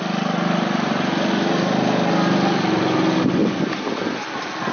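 A small motor vehicle's engine runs steadily at a held pitch, then fades out about three and a half seconds in, marked by a single sharp knock. Voices follow near the end.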